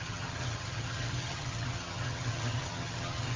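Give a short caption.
Motorboat engine running steadily at cruising speed, a constant low hum.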